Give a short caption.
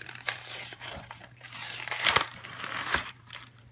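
Cardboard backing being torn off a plastic blister pack.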